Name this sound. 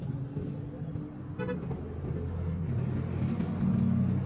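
vehicle engine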